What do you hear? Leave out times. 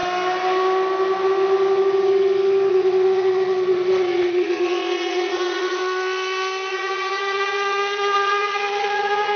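Ferrari 640 Formula 1 car's 3.5-litre V12 running at high revs.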